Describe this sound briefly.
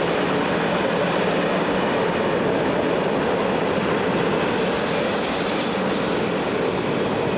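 Container freight wagons rolling past at close range: a steady noise of steel wheels running over the rails.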